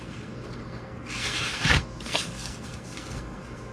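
Paper rustling as a folded pamphlet and a soft paper sheet are handled and lifted from a cardboard box, with a sharp crackle of paper about two seconds in and a shorter one just after.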